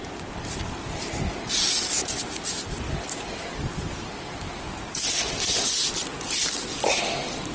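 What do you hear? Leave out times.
Cord rustling and scraping as it is handled and knotted around a tree trunk, over a steady low rumble. The rustles come in short, scattered bursts.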